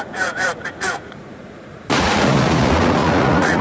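A rocket launching from a Multiple Launch Rocket System launcher: a sudden loud rushing roar about two seconds in that holds for about a second and a half.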